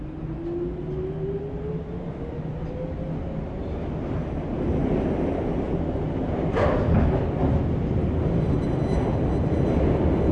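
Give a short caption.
Old resistance-controlled Seoul Metro 2000-series subway car heard from inside as it pulls away.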